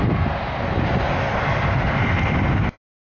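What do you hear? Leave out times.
Wind buffeting an outdoor microphone.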